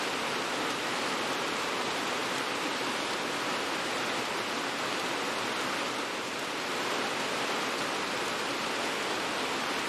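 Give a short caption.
Steady, dense rain.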